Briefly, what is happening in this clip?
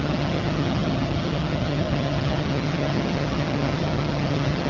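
Sea waves surging in and breaking over shoreline rocks, a steady wash of surf.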